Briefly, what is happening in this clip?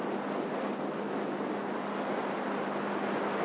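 Motorboat under way: a steady engine hum under the rush of water along the hull, with wind on the microphone.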